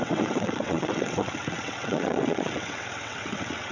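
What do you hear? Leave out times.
Farm tractor's diesel engine running steadily under load as it pulls a cultivator through tilled soil, with uneven surging noise over it.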